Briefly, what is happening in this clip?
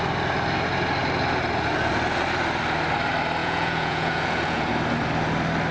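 Bobcat 440B skid-steer loader's engine running steadily as the machine drives and turns, its pitch rising and dipping slightly with throttle and load.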